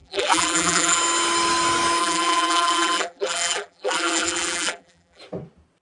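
Power drill spinning a mixing paddle in a plastic cup of clear liquid, running as a steady motor whine. It runs for about three seconds, then stops and runs again in two short bursts.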